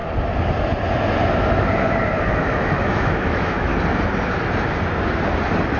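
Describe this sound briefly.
Intermodal freight train hauling semi-trailers on low rail wagons passes through at speed, with steady wheel-on-rail rumble and clickety-clack over the joints.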